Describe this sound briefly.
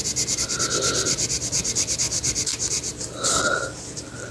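Pencil lead shading on paper.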